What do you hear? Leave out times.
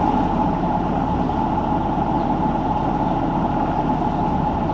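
A car driving, with steady engine and road noise and no sharp events.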